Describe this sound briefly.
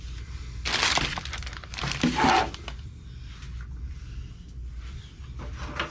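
Crinkling of a plastic packaging bag and clatter of parts being handled, with several sharp knocks and clicks.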